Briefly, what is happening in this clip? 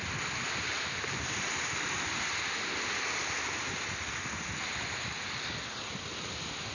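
Wind buffeting the microphone in a steady, gusty rush over choppy open water, with small waves lapping.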